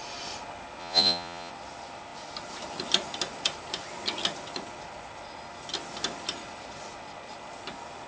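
Scattered light clicks and ticks of metal swarf and hand work as a lathe test bar is brushed clean, with a brief brushing hiss at the start and one sharper click about a second in.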